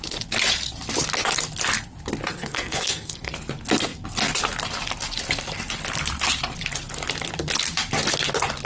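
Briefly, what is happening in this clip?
Hands kneading and squeezing sticky slime with freshly added white glue: a dense, irregular run of wet clicks, pops and squelches as the slime is pressed and pulled apart.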